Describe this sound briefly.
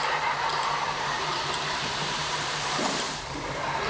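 Rube Goldberg kinetic sculpture at work.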